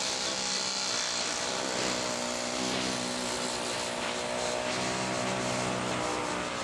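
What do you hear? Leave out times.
A motor-driven machine running steadily under a loud wide hiss, its pitch drifting a little, with a few sharp knocks.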